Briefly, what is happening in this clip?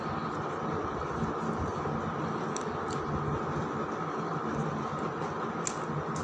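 Steady background hiss, with a few faint clicks from the layers of a 3x3 Rubik's cube being turned.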